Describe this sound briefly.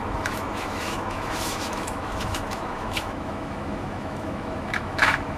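Bamboo leaves and a plastic-gloved hand rustling and crinkling in short bursts as the leaves are folded into a cone, over a steady background hum.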